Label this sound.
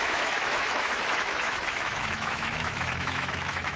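applause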